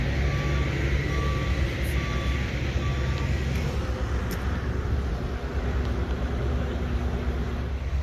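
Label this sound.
reversing alarm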